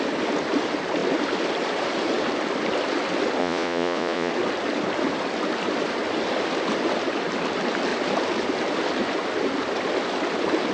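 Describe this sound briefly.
Shallow river water running steadily over a riffle.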